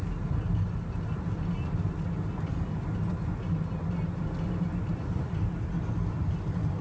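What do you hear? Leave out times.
Steady low road and engine rumble inside the cabin of a moving car.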